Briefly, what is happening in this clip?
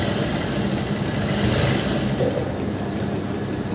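Industrial single-needle sewing machine stitching layers of silk fabric, running in two stretches.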